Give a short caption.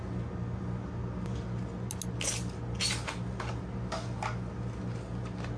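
Unboxing a boxed sticker set by hand.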